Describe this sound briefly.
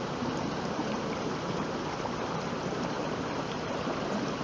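Water of a shallow, rocky stream flowing over stones, a steady, even rushing.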